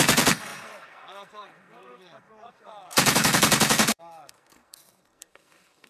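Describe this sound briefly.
M240B 7.62 mm machine gun firing short bursts of rapid, evenly spaced shots.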